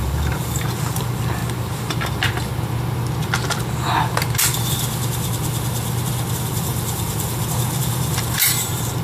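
Reel-to-reel tape deck running with a steady low hum, with a few sharp mechanical clicks about two, four and eight seconds in.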